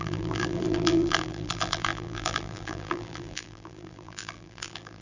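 A table lamp's switch is clicked over and over, a fast irregular run of clicks and then a few slower single clicks, while the lamp stays dark: no power is reaching it.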